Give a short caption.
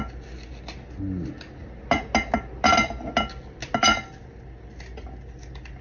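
Kitchen knife slicing small pieces off a yellow bell pepper held in the hand over a glass bowl: crisp cutting clicks.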